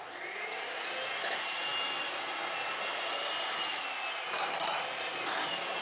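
Electric hand mixer with dough hooks winding up to speed and then running steadily, kneading yeast dough in a stainless steel pot. A few sharp knocks come about five seconds in.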